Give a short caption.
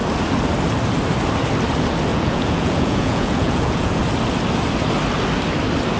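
Fast, turbulent river water rushing below a weir outflow: a steady, even noise.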